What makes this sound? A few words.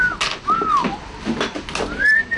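whistling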